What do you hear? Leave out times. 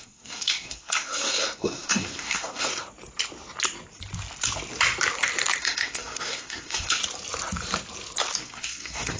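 Close-miked eating sounds of a person chewing spiced mutton and rice: irregular wet chewing, lip-smacking and squelching.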